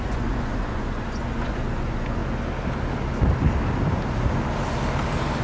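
Steady road-traffic and car-engine noise with a low, even hum, heard through an open car window. A brief cluster of low bumps comes about three seconds in.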